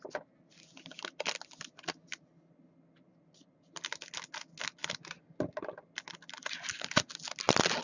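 Foil trading-card pack wrapper being handled and snipped open with scissors: a run of small sharp crackles and clicks, a pause about one and a half seconds in, then denser crinkling from about three and a half seconds in.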